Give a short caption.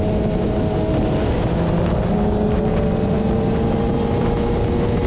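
Sport motorcycle engine heard from the rider's seat under wind rush.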